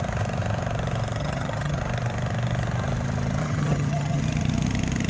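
A steady hum of an engine running, with an even pulse and no change in pitch.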